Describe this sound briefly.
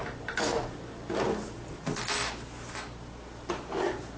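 Scattered clicks and light plastic knocks from handling an RC short course truck's body shell as it is taken off the chassis.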